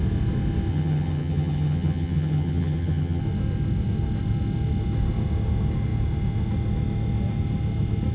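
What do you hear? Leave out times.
Airliner's engines at takeoff power heard from inside the cabin: a loud, steady rumble with a constant tone over it, as the plane leaves the runway and climbs.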